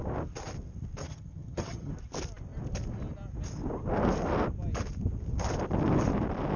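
Strong wind buffeting the microphone: a continuous low rumble broken by irregular sharp crackles and pops, about two a second.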